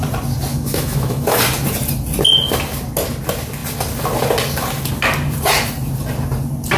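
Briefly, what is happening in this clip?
Cardboard packaging being handled as accessories are taken out of a camera box: rustling, scraping and a few light knocks at irregular moments.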